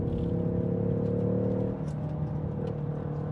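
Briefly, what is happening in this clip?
Turbocharged 2.3-litre four-cylinder of a 2021 Ford Mustang EcoBoost pulling under acceleration, heard inside the cabin. Its note rises steadily.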